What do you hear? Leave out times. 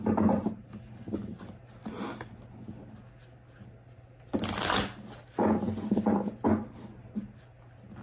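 A deck of tarot cards being shuffled by hand in several quick crackling bursts, with pauses between them.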